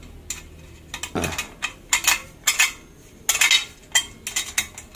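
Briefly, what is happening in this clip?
Spoke wrench turning the spoke nipples of a motorcycle wire wheel, a series of sharp metallic clicks at irregular intervals.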